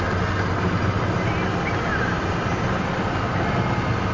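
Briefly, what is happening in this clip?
Car engine and tyre noise heard from inside the cabin, running steadily while driving on a paved road.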